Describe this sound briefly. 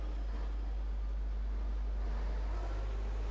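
Diesel engine of a 1978 Scania 111 tractor unit running as the truck pulls away.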